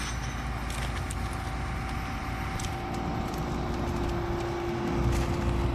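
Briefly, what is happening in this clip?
Heavy farm machinery, a combine harvester and a tractor, running steadily with a low diesel rumble and a steady drone, with scattered clicks and knocks.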